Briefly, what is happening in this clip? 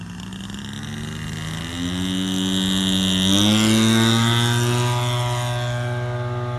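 Zenoah ZG-20 two-stroke petrol engine of a radio-controlled model Taylorcraft in flight, with its propeller.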